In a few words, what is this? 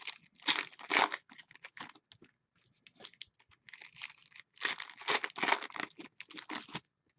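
card pack wrapper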